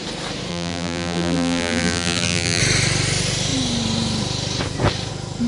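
A motor vehicle passes on the road. Its sound swells to a peak about halfway through and fades again, over a steady low hum. A single sharp knock comes about four and a half seconds in.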